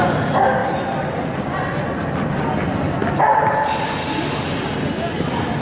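A dog barking twice during an agility run, over the steady background noise of a large indoor arena.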